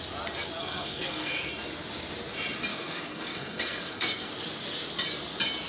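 Sliced onions and capsicum sizzling in olive oil on a flat iron griddle, with a steady hiss, while a slotted metal spatula stirs them, scraping and clicking against the iron a few times.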